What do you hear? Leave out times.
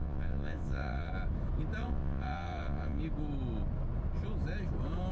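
Mercedes-Benz Atego 3030 truck's six-cylinder diesel engine and tyres droning steadily at highway cruising speed, with indistinct voices heard over it.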